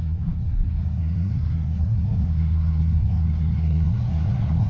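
Cessna 175C Skylark's single piston engine and propeller running steadily at taxi power, a low even drone.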